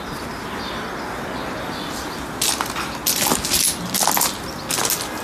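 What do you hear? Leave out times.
Footsteps on slate chippings.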